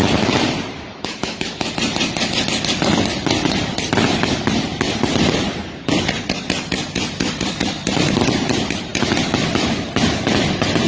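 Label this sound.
fireworks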